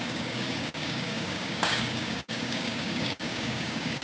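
Steady crackling sizzle of cooking, with the audio cutting out for an instant four times.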